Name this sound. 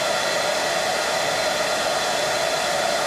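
hair dryer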